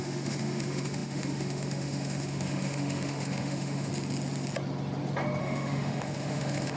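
Stick welding on a steel tie rod end: the electrode arc crackles and sizzles steadily, then stops about four and a half seconds in. A steady low hum runs underneath.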